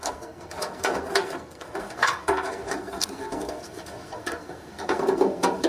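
Irregular clicks, rustles and light knocks of a pellet grill's control board and its wiring harness being handled and pushed back into the opening in the hopper.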